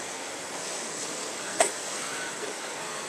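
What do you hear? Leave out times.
Steady hiss of ocean surf breaking on the beach.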